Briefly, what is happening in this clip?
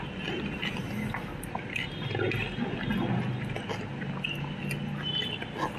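Close-up eating sounds: chewing and wet mouth sounds, with soft squishes of fingers mixing rice and curry gravy and many small clicks.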